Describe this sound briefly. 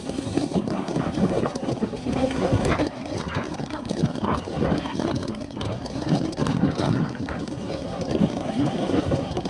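Wind rushing over a handlebar-mounted camera's microphone on a road bike at racing speed, mixed with the bike's rumble over the road surface. The noise rises and falls unevenly throughout.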